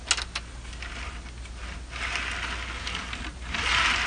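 A few small clicks, then a soft rolling hiss in two pushes, the second louder, as a model railroad car's wheels are run along code 83 flex track by hand to test that the newly laid rails are in gauge.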